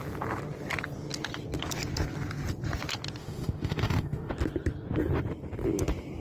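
Footsteps on a dirt shore path littered with dry grass and twigs: irregular crunches and sharp clicks, the loudest a little under five seconds in.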